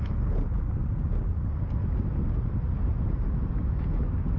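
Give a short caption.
Steady wind noise buffeting the microphone of a velomobile riding at speed.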